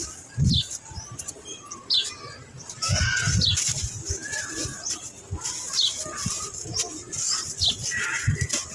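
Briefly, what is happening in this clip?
Hands squeezing and crushing soft lumps of red dirt.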